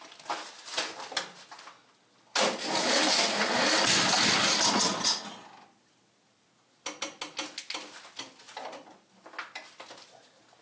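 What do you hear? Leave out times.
Cold start at about -15 of a Turf Trac 8/30 lawn tractor's single-cylinder Briggs & Stratton engine.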